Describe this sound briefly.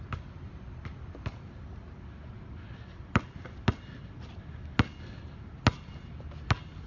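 A basketball bouncing on hard ground.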